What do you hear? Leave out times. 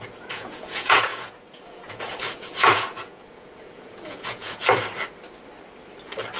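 Chef's knife slicing an onion into rings on a plastic cutting board: a quieter crunch as the blade goes through the onion.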